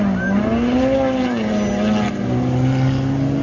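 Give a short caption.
Several Citroën 3CV race cars' small air-cooled flat-twin engines running hard together at different pitches, rising and falling as the cars accelerate and lift off.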